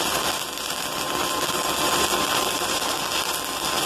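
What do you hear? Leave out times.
Stick (shielded metal arc) welding: after a couple of sharp clicks as the arc is struck.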